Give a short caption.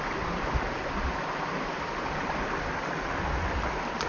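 Steady rush of a small stream's running water.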